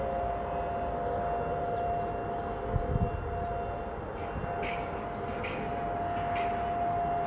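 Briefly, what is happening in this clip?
Air raid sirens sounding one long steady tone across the city.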